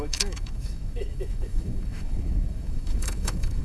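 A bass lifted by hand from the water at the boat's side: a few short sharp sounds around a second in, at about two seconds and near the end, over a steady low rumble, with a brief voice at the start.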